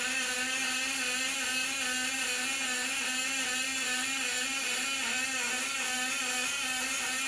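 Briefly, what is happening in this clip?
Robotic MIG welding arc on aluminium, a steady buzzing tone with a crackling hiss, as the torch runs a seam on a radiator.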